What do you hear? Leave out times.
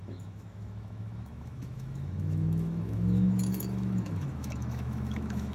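Backyard chickens clucking softly.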